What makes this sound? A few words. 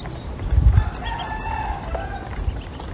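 chicken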